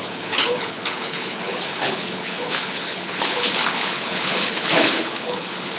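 Light clatter and rustle of instruments and drapes being handled, louder about five seconds in, over a steady equipment hum and a patient monitor's faint short beep about once a second with the heartbeat.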